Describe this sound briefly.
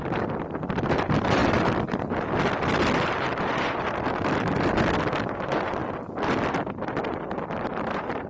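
Wind buffeting the camera's microphone.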